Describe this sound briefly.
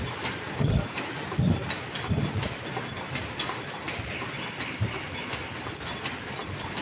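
Paper cup forming machines running at high speed: a steady mechanical clatter of many rapid clicks and knocks from the working mechanisms.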